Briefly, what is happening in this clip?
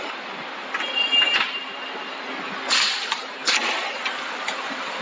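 Semi-automatic wrap-around labeling machine cycling as each tube is labelled.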